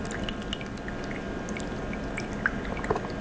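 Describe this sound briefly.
Small tabletop seashell fountain running: water trickling down stacked shell tiers into its basin, a faint steady trickle dotted with many small drips and plinks.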